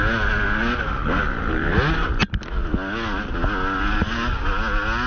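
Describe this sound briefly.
2023 Yamaha YZ250 two-stroke dirt bike engine revving up and down continuously as the bike is ridden hard over rough trail, with heavy wind and vibration rumble on the microphone. A few sharp knocks from the bike hitting the terrain stand out.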